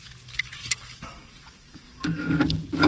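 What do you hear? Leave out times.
Hands working brass pipe fittings together: scattered clicks, scrapes and rustles.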